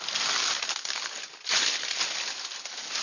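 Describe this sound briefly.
Footsteps crunching over dry fallen leaves and twigs, in scattered crackles and snaps with a few louder clusters.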